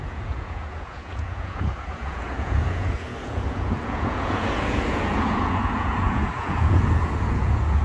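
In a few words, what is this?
road traffic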